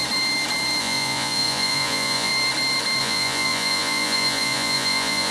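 Prusa i3 3D printer running a print: its stepper motors give a steady high whine broken by short regular dips, over a low steady hum.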